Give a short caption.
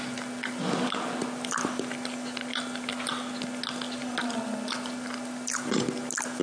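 A person chewing and biting into a slice of pizza close to the microphone: many small, irregular mouth clicks and soft crunches of crust. A steady low hum runs underneath.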